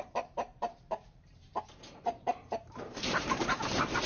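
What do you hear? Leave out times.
Chickens pecking at cut dragonfruit on a plate.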